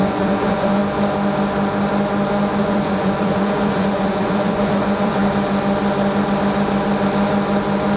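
DJI Phantom 2 quadcopter's electric motors and propellers humming steadily in flight, picked up close by the action camera mounted on the drone.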